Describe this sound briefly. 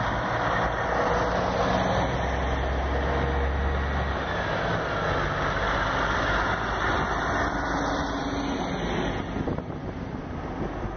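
A convoy of heavy diesel semi trucks driving past one after another at low speed, their engines running steadily.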